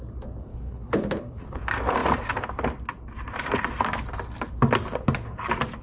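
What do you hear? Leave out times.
Irregular clicks, knocks and clatter.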